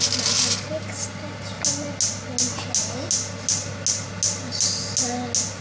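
A brief rustle near the start, then a run of about eleven sharp, evenly spaced taps, nearly three a second, that stop shortly before the end.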